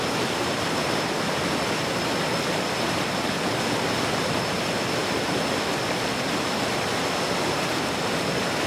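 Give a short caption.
Steady rushing of a forest stream, with a thin, steady high-pitched whine over it.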